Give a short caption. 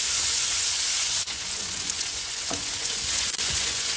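Beans and chopped onion, garlic and pepper sizzling in hot oil in a frying pan while being stirred with a spatula.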